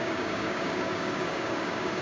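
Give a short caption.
Spoon clinking now and then against a small ceramic bowl while grated daikon is stirred with yuzu juice.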